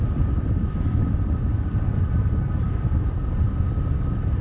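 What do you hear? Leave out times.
Wind buffeting the microphone during a bicycle ride.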